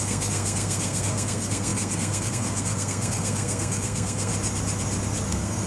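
Colored pencil rubbing across paper in rapid, even back-and-forth shading strokes, a steady dry scratching.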